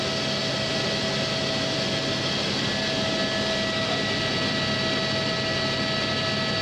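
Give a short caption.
Helicopter engine and rotors heard from inside the cabin in steady flight: a constant dense drone with a steady high whine on top.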